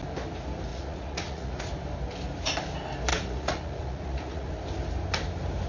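Scattered light clicks and taps at uneven intervals, about eight of them, over a low steady hum that grows a little louder near the end.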